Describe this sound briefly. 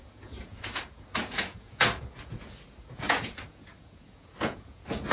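Footsteps on a wooden staircase: a dozen or so irregular, sharp knocks, some in quick pairs, over faint room hum.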